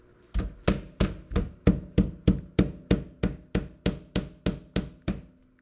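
Meat tenderizing mallet pounding alligator meat under plastic wrap on a plastic cutting board: a steady run of blows, about three a second, pausing briefly near the end.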